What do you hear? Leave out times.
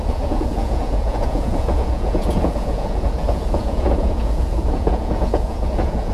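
Nilgiri Mountain Railway train running along its metre-gauge track: a steady, muffled rumble of wheels on rails.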